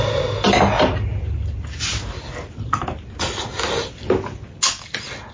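Fried chillies in oily sauce being tipped from a glass bowl onto a metal plate, with a sharp clink of the bowl about half a second in. This is followed by a string of short, irregular scraping sounds as the food is mixed by hand on the plate.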